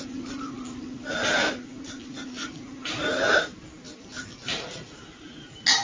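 Pump spray bottle spraying 95% alcohol into the combustion chamber of a homemade alcohol marble gun: two short hissing sprays about two seconds apart, then a short sharp knock near the end, over a faint steady hum.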